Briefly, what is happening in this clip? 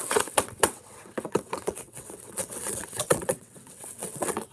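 Cardboard backing and plastic blister of a toy monster truck two-pack being pulled and peeled apart by hand, with irregular crackles, crinkles and small rips.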